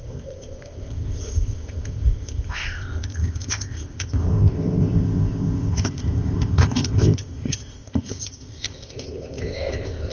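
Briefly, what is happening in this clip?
Inside a moving car.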